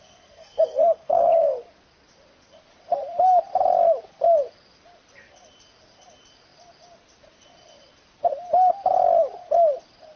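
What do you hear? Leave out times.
Spotted dove (Streptopelia chinensis) cooing.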